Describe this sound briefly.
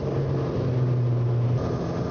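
Cessna 185's piston engine and propeller droning steadily in flight, heard from inside the cabin.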